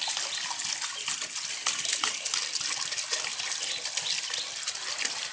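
Pot of biryani masala gravy on a wood fire, simmering: a steady bubbling hiss with many small pops and crackles.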